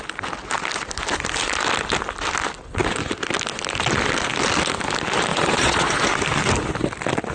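A thin plastic bag crinkling and rustling as hands open and handle it, with a short pause about two and a half seconds in.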